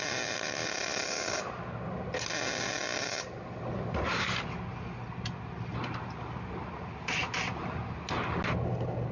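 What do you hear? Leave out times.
MIG welder arc crackling and hissing as a replacement frame rail section is welded in, in bursts that start and stop sharply.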